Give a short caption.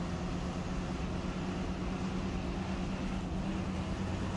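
Coach engine and road noise running steadily from inside the cab.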